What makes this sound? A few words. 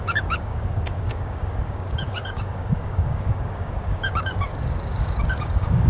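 squeaky toy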